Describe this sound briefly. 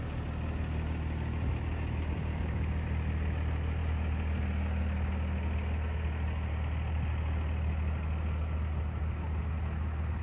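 Street traffic at a town intersection: a steady low rumble of idling and passing vehicles.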